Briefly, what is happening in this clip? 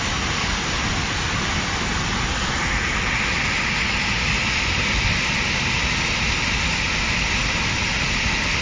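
Waterfall rushing and splashing into a pool, steady throughout.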